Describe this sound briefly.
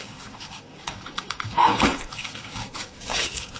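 Origami paper being folded and creased by hand on a cutting mat.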